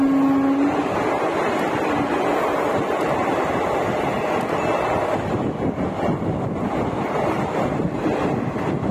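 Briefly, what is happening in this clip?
Express train hauled by a WAP-4 electric locomotive running through a station at high speed without stopping.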